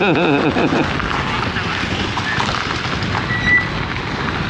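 A person's voice swooping rapidly up and down in pitch for about the first second, then a steady rushing noise with faint crackle.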